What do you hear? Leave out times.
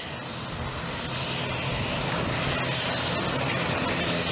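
An ATR 72-600's turboprop engines running as the aircraft taxis.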